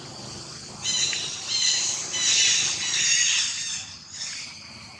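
Baby long-tailed macaque crying: a run of high-pitched squealing calls from about a second in until about four seconds in.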